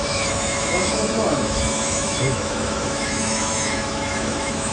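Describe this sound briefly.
Steady rushing noise of cooling fans in running UPS equipment, with a constant hum.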